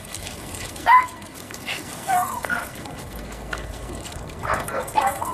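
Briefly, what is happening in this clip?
Dogs barking and yipping as they play together.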